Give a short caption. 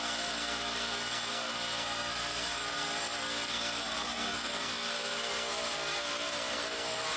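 Compressors of a supermarket-style refrigeration rack running after start-up, a steady machine hum made of several held tones.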